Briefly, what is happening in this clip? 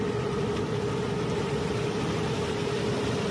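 Barge-unloading conveyor running steadily under a load of cobblestones, a constant machine drone with a steady hum that never changes.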